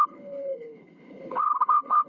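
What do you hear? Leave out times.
Zebra dove (perkutut) calls played as a bird-trapping lure.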